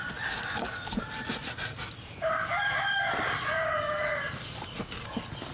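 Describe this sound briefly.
A steel meat cleaver chops an eel into chunks on a wooden cutting board, giving sharp knocks at irregular intervals.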